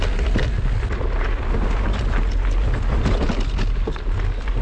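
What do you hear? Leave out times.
Wind buffeting the microphone of a camera on a moving mountain bike, with tyres on a stony dirt singletrack and frequent clicks and rattles from the bike jolting over rocks.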